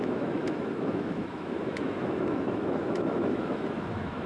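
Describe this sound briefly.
Aer Lingus Airbus A320-family jet's engines running as it rolls along the runway, a steady rumbling rush heard from a distance, mixed with wind buffeting the microphone.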